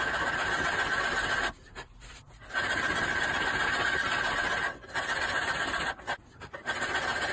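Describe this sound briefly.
Electric polishing machine running with a metal vise part pressed against it, a steady grinding hiss.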